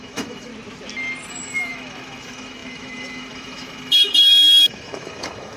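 A vehicle horn gives a quick toot and then a longer blast of under a second, about three and a half seconds in, the loudest sound here. A steady low engine hum runs underneath.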